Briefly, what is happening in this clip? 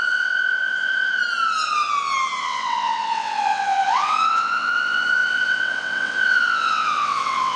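Scania P280 fire engine's siren sounding a wail: each cycle jumps up quickly in pitch.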